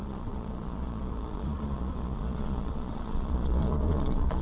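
Car engine and tyre rumble heard inside the cabin through a dashcam microphone, with a faint steady high whine. The rumble grows louder about three and a half seconds in, and a single sharp knock comes shortly before the sound cuts off.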